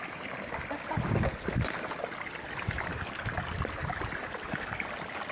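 Shallow stream running over rocks, a steady babble of water. About two seconds in there is a brief low rumble, then one sharp knock.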